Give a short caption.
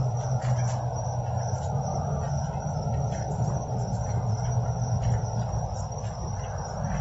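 Crickets chirping in a steady high trill, over a low steady hum, with a few faint clicks.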